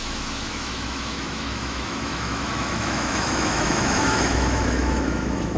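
Massey Ferguson 7718 tractor coming along the road, its engine and tyre noise a steady wash that grows louder as it approaches, peaking about five seconds in.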